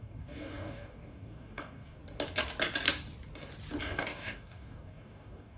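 Red craft paper being handled and slid about on a tabletop, with light taps of pencil and ruler. A quick run of sharp clicks and knocks comes about halfway through and is the loudest part.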